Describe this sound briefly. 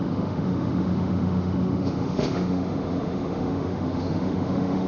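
W. S. Darley Champion mechanical warning siren coasting at low speed after its test, its rotor giving a low drone. Four brief sharp sounds break in during it.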